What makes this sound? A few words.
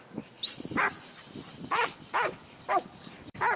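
dog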